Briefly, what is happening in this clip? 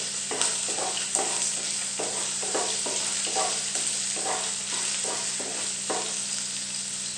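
Chopped garlic and ginger sizzling in hot oil in a kadai.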